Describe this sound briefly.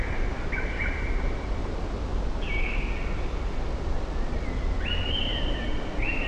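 Woodland birds singing: a string of short phrases of clear, high notes, one after another, over a steady low outdoor rumble.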